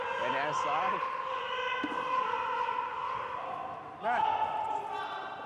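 Curling stone sliding down the ice, a steady rumble that slowly fades as the stone slows and comes to rest. Short voice calls come through about a second in and again after four seconds.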